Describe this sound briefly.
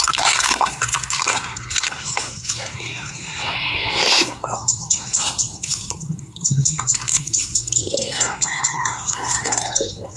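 Lake water splashing and dripping from a mesh keep net of caught fish.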